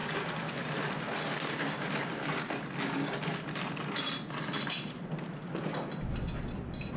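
Small metal plumbing parts clinking and rattling as they are handled and fitted together, a quick run of sharp clicks.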